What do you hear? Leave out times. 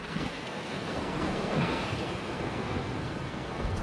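Surf washing and breaking against the boulders of a rock jetty, with wind buffeting the microphone.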